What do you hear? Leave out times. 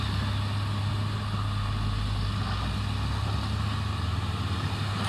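Diesel engine of a Komatsu crawler excavator running at a steady speed as the machine travels on its tracks.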